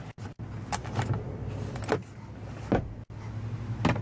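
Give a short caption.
Sharp plastic clicks and knocks of a car's interior fittings being worked by hand: the glovebox, the sun visor's vanity-mirror cover and the inside door handle.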